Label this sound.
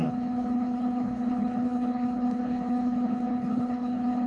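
welder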